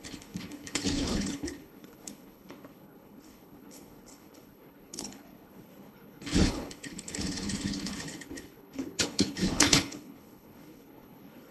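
Industrial sewing machine stitching strips of cotton drill onto a patchwork block in stop-start runs: a short run about a second in, a longer run of about two seconds past the middle, and a few quick bursts a little later.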